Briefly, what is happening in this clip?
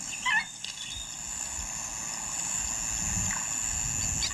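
Bush ambience: a steady high insect drone throughout.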